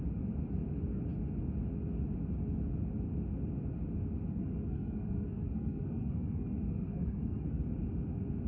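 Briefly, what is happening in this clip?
Airbus A320 cabin noise on approach with flaps extended: the steady, loud rush of the engines and airflow heard inside the cabin over the wing, with a faint steady hum running through it.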